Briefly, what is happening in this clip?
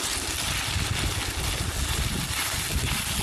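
Chicken and rice stir fry frying and sizzling in a pan on a high-pressure propane burner, stirred and scraped with a wooden spatula. Under it runs a steady rushing hiss with irregular low rumbles.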